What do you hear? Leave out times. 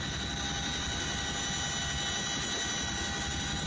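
CH-47 Chinook's twin turboshaft engines and tandem rotors in steady flight, heard from the cabin at the open rear ramp: a constant high turbine whine over a dense, even rumble.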